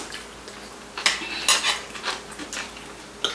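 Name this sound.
cutlery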